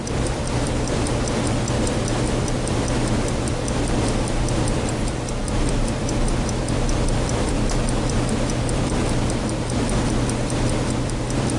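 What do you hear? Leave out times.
Waltham 1890 six-size, 15-jewel pocket watch movement ticking steadily and rapidly as it runs.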